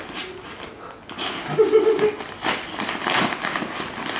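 Irish Soft-Coated Wheaten Terrier tearing at gift wrapping with its teeth: irregular crinkling and ripping rustles of the wrapping.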